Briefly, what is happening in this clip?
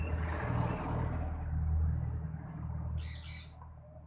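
Rustling and crunching of coarse coconut-husk potting mix as hands press it around a plant's stem in a clay pot, over a steady low hum.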